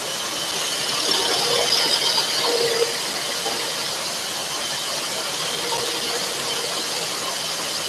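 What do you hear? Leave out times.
Scroll saw running, its fine blade cutting a pierced pattern in a thin wooden panel.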